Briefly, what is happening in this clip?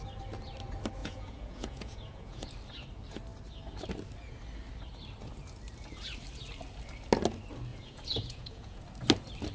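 Knife cutting potatoes on a plastic plate: scattered sharp taps and clicks.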